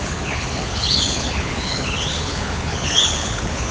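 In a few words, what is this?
bird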